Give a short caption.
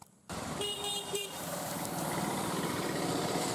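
Busy road traffic.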